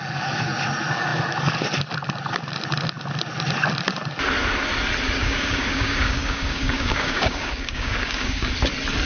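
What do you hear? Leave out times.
Mountain bike descending a rough dirt trail: tyre noise and rapid rattling knocks from the bike over bumps and rocks.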